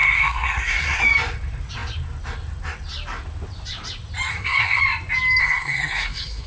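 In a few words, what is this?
rooster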